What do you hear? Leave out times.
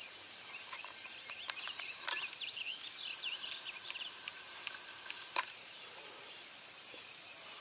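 A steady, high-pitched chorus of insects drones without a break.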